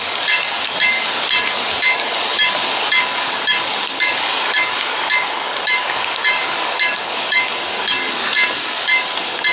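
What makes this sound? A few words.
crossing bell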